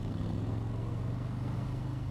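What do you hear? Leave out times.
Harley-Davidson Breakout's V-twin running through a Jekill & Hyde exhaust with its valve open (Hyde mode), pulling through the gears.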